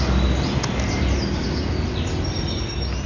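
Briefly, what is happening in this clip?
Metal tools and small steel parts clicking and clinking against a motorcycle cylinder head while its valves are removed with a valve spring compressor.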